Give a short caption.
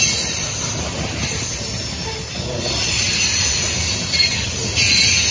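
CSX coal train's open-top coal cars rolling past on steel wheels, a continuous rumble from the track with high-pitched wheel squeal coming and going.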